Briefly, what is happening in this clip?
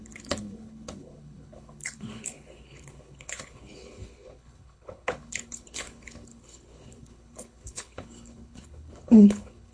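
Close-up chewing and mouth sounds of a person eating pizza, with many small wet clicks. A few short voice sounds break in.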